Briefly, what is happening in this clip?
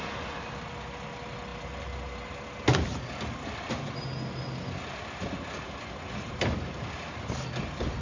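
Mack LR garbage truck with a Heil Curotto-Can arm working a curbside cart: the engine runs under hydraulic work while the arm grabs, lifts and empties the cart.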